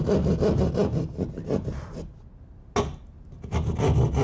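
Keyhole saw cutting through plasterboard in fast rasping hand strokes, about five a second. The strokes stop briefly a little over two seconds in and then go on.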